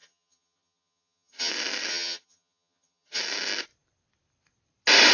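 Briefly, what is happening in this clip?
Untuned FM radio hiss from a speaker, coming in five loud bursts with dead silence between them.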